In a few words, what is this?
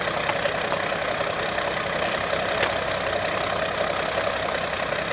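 motor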